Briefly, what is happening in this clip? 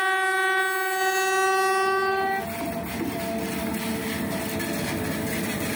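Freight train hauled by 2ES5K 'Ermak' electric locomotives approaching, gathering speed.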